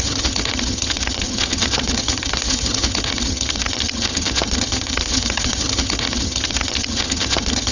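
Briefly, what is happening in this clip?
Steady crackling static: a hiss full of irregular clicks, with a low hum underneath.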